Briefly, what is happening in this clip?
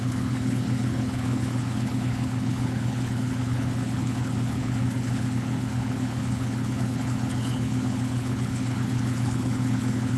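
Steady low hum of a kitchen exhaust fan running.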